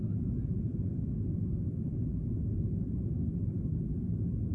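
Steady low rumble of a jet airliner's engines and rushing air, heard from inside the passenger cabin while airborne shortly after takeoff.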